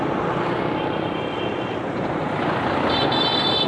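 Road traffic heard from a vehicle moving through it: steady engine and tyre noise, growing louder near the end as a large truck draws alongside. A brief high-pitched tone sounds about three seconds in.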